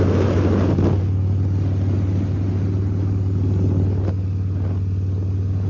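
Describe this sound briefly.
Harley-Davidson V-Rod's 1250cc V-twin engine running at a steady cruising note.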